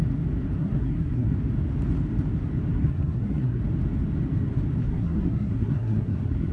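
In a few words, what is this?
jet engine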